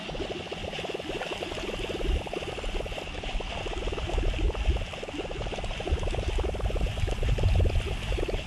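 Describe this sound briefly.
Baitcasting reel cranked steadily to retrieve a lure, its gears giving a fast, fine rattling tick.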